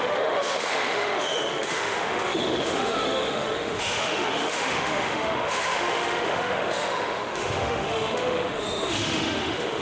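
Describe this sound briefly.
Badminton doubles rally: rackets striking the shuttlecock again and again, with shoes squeaking on the court floor, in a large echoing sports hall.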